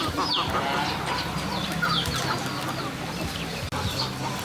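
Backyard chickens clucking, with small birds chirping now and then in short, quick calls.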